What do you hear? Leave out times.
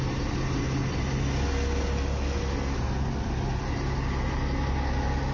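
An old combine harvester's diesel engine running steadily, a low, even sound.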